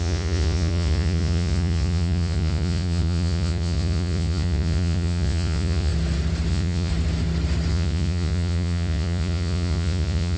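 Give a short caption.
High-speed passenger ferry's engines running at cruising speed, heard on board as a loud, steady low drone that does not change, with a thin steady high whine above it.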